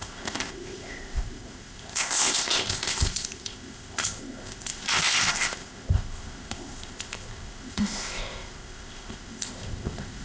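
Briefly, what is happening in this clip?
Small desk sounds: scattered light clicks and taps.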